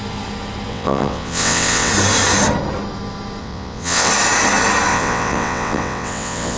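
Compressed air hissing from a valve on the air-brake piping in the cab of a DB Class 140 (E 40) electric locomotive. A click about half a second in, then two bursts of hiss, the second longer and fading away, over a steady electrical hum.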